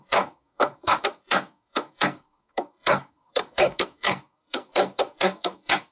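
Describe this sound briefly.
Small magnetic balls being handled. First comes a fine rattling clatter as loose balls are shuffled, with occasional sharp clicks.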